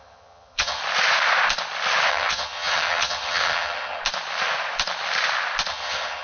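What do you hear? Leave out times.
PSA AR-10 .308 semi-automatic rifle firing a string of shots through a long muzzle brake ported all the way around.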